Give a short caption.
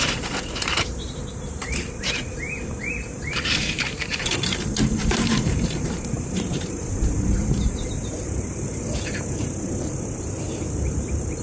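Birds and insects: a bird repeats a run of quick rising chirps several times over a steady high hiss of insects. Scattered light knocks and clatters.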